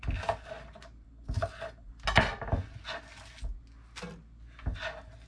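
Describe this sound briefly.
Chef's knife chopping an onion on a wooden cutting board.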